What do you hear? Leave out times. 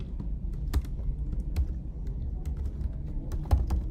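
Typing on a computer keyboard.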